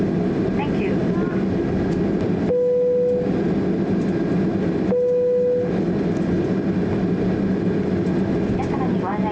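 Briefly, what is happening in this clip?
Inside the cabin of a taxiing Boeing 767-300.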